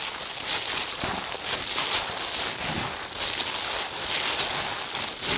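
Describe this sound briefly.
Gloved hands kneading a rice mixture in a stainless steel bowl: a steady, uneven rustling and crinkling of the disposable plastic gloves and the rice mixture being squeezed and turned.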